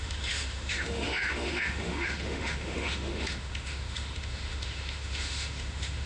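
A tabby cat making a series of short meows while being scratched behind the ear, starting about a second in and trailing off after three and a half seconds, over a low steady hum.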